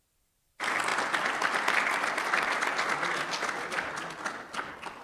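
Audience applause that breaks out suddenly about half a second in, then thins and dies away near the end.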